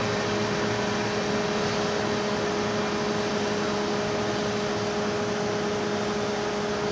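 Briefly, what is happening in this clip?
Union Pacific manifest freight train's cars rolling past: a steady rush of steel wheels on rail with a steady hum running through it.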